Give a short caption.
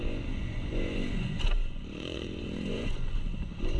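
2019 Kawasaki KX250's single-cylinder four-stroke engine heard from on board while it is ridden hard, the revs repeatedly climbing and dropping as the rider accelerates, shifts and rolls off around the track.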